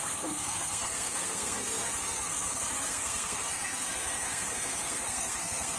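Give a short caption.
Large sawmill band saw running steadily while a log is fed into its blade: a steady high hiss over a low, fast, even drone.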